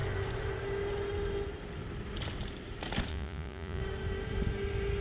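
Riding an electric bike along a city street: road and wind rumble with a steady whine, and two short knocks about two and a half and three seconds in.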